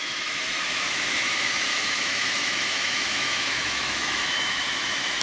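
Wadkin PK saw bench running free with no wood in the blade: a steady hum of the spinning blade and motor with a faint whine, and a brief click near the end.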